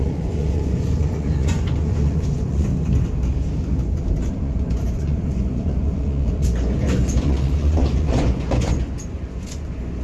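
Interior of a Mercedes-Benz Citaro city bus on the move: a steady low engine and road rumble, with sharp clicks and rattles from the cabin fittings, thickest about seven to nine seconds in. The rumble eases near the end as the bus slows in traffic.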